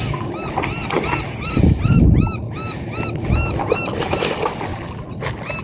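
Repeated high-pitched animal calls, about three a second, each rising and then falling in pitch, with a low rushing noise about two seconds in.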